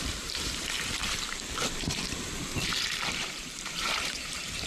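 Water poured and splashed onto a campfire to put it out, with scattered crackles and a sharp snap about two seconds in.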